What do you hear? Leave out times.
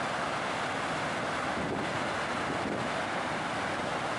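Tahquamenon Falls, a broad waterfall, giving a steady rush of falling water. A few low bumps of wind on the microphone break through.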